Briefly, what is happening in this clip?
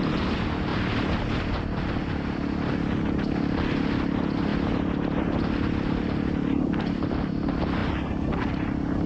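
Yamaha WR250R's single-cylinder four-stroke engine running steadily at cruising speed, with an even rush of wind noise over it.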